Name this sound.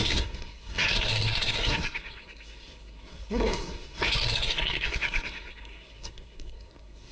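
cloth sheet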